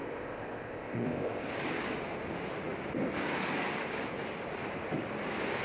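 Clear plastic wrapping being pulled off a keyboard's cardboard box, rustling and crinkling, loudest in a crackling burst of about a second that starts sharply about two and a half seconds in, over a steady background hiss.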